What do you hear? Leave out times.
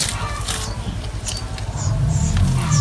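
Hands handling a potted strawberry plant and its soil: scattered small rustles, crackles and scrapes.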